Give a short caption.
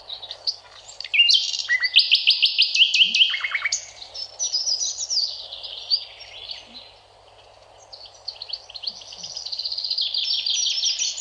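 Songbirds singing.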